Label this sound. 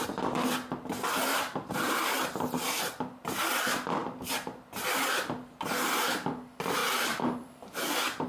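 plastering trowel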